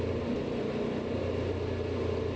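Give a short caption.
Classic car's engine heard from inside the cabin, driven hard uphill: it runs loudly under load, its pitch stepping up and down several times as it is worked through the gears.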